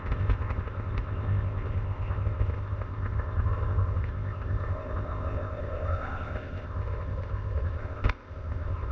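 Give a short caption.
Motorcycle engine with wind and road noise while riding.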